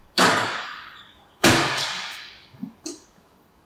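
Two loud, sharp hits about a second and a quarter apart, each trailing off over about a second, followed by a couple of faint knocks near the end.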